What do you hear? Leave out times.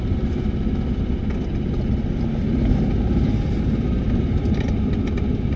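Steady low rumble of a vehicle engine running, with scattered light clicks and knocks.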